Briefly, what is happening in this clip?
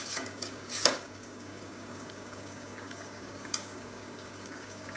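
Metal kitchen tongs clinking against a stainless-steel perforated steamer insert while lifting out steamed asparagus.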